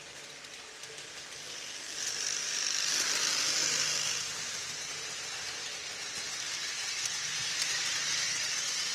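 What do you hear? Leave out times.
HO scale model train running on its track: a rolling rattle with a faint motor hum that swells and fades several times as the train comes near and moves away.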